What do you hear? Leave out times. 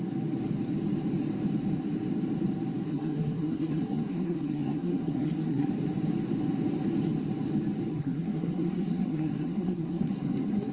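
Steady cabin roar of a Boeing 767-300 in the climb after takeoff, its jet engines and the airflow heard from a window seat over the wing, with a thin steady hum riding above the low roar.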